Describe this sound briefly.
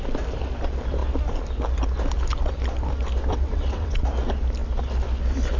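Close-miked eating: chewing mouthfuls of hotpot noodles, beef and vegetables, with scattered light clicks of chopsticks against a plate.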